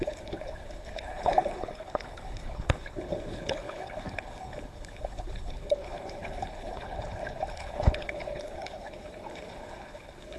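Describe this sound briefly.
Muffled underwater water movement heard through a camera's waterproof housing just below the surface: sloshing and gurgling that swells and fades, with a low rumble and scattered sharp clicks.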